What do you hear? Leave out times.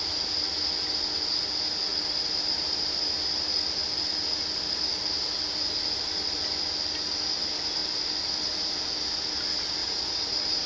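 A steady high-pitched whine or trill that holds one pitch throughout, over a faint low hum.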